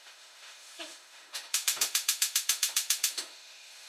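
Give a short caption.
Gas hob burner being lit.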